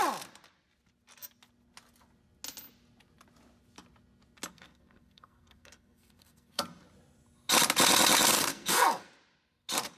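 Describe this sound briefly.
Half-inch impact wrench hammering the U-joint bolts loose on a truck's power divider input yoke.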